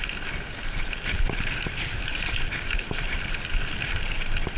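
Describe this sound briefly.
Mountain bike riding over a dirt forest track: steady tyre-on-dirt rolling noise with a few sharp knocks and rattles as the bike goes over bumps.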